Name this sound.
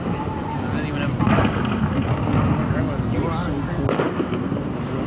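fireworks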